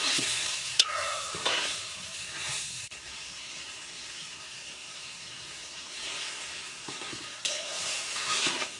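Chopped meat and tomatoes sizzling as they fry in a large aluminium pot, stirred with a spatula that scrapes the bottom in repeated strokes. Twice, about half a second in and again near the end, the spatula clinks against the pot with a short metallic ring.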